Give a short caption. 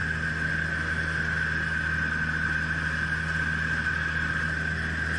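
Socata Rallye Commodore 150's four-cylinder Lycoming piston engine and propeller in a steady drone at takeoff power, heard inside the cockpit.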